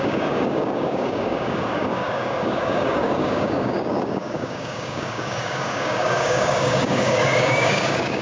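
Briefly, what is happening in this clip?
AirAsia Airbus A320's jet engines spooling up to takeoff thrust.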